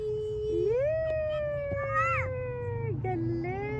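A child's voice making long, drawn-out wordless vowel sounds, each held for a second or two and slowly falling in pitch, with a new one starting lower near the end.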